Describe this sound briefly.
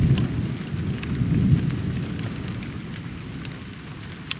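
Thunder during a night thunderstorm.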